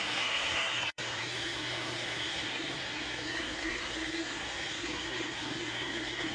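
Steady mechanical hum and whir of machinery, with a low steady tone and a hiss. It cuts out for an instant a little over half a second in, then resumes with a slightly different pitch.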